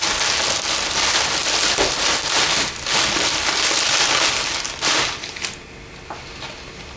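Clear plastic poly bag crinkling and crackling as it is torn open and pulled off folded clothing, with a sharp loud crackle about four and a half seconds in; the handling dies down over the last two seconds.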